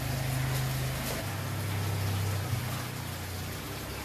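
A steady low motor hum that drops to a lower pitch about one and a half seconds in, with faint crinkling of plastic wrapping being handled.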